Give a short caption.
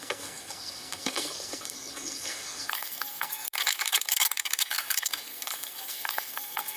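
Thin plastic bottle being handled, crackling and clicking under the hands.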